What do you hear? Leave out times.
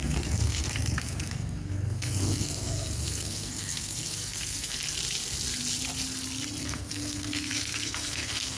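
Garden hose spraying water over a wet dog and splashing onto concrete.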